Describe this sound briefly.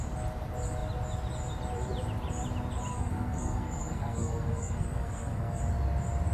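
Outdoor ambience.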